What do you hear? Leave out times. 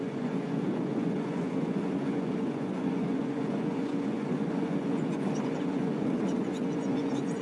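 Car driving steadily at highway speed, heard from inside the cabin: constant road and tyre noise with a steady engine hum that shifts slightly in pitch.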